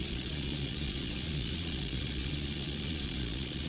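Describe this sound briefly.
Steady cabin noise of an Airbus A320neo (A320-271N): a deep, even rumble of engines and airflow with a thin, steady hiss above it, unchanging throughout.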